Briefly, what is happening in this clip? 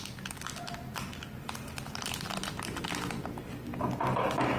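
Hands crumpling a thin yellow wrapper from a Shopkins blind pack, which crinkles in irregular crackling bursts.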